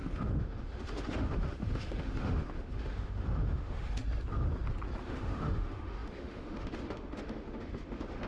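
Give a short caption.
Mountain bike riding down a dirt trail, heard from the bike or rider.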